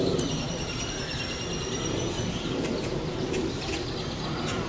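Birds chirping, with repeated high short calls over steady outdoor background noise.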